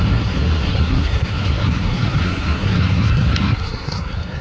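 Wind buffeting the microphone of a moving motorcycle rider, over a steady low road and engine rumble. It eases off about four seconds in.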